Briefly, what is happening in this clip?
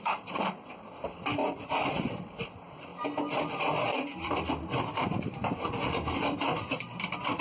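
A shelf board scraping and rubbing against a galvanized steel frame as it is worked into place, in irregular strokes with occasional sharp knocks.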